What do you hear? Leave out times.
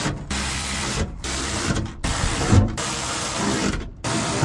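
ACDelco 1/2-inch brushless cordless ratchet spinning bolts in, a steady motor whir in a string of short runs with brief stops between them.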